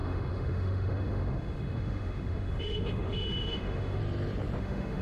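Motorcycle riding at speed with a steady low engine and wind rumble. About two and a half seconds in, a horn sounds two short, high-pitched toots.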